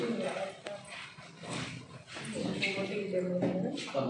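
People talking among themselves, with a few light clicks in between.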